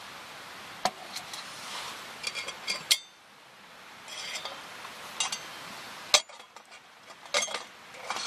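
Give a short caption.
A metal mug and other camp cookware being handled, with scattered clinks and knocks.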